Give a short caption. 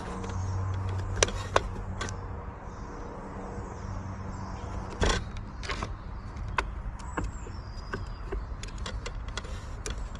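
Garden ambience.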